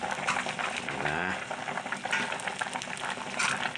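Soup boiling in an aluminium pot just after Chinese cabbage leaves were added, a steady bubbling with many small pops and crackles. A brief rising tone sounds about a second in.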